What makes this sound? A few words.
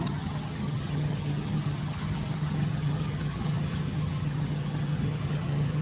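road traffic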